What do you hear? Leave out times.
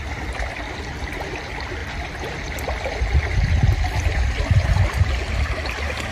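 Shallow stream flowing steadily over stones, a soft rushing of water.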